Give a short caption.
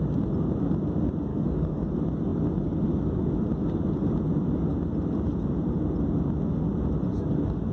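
Steady low rumble inside the cabin of an Airbus A320-family jet airliner: its jet engines running at low power with rolling and airflow noise as it taxis on the ground. The pitch and loudness stay even, with no spool-up for takeoff.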